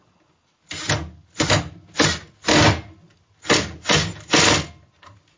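Ryobi cordless drill-driver driving a wood screw through a 2x3 rail into a plywood side panel, in about seven short trigger bursts with a brief pause near the middle.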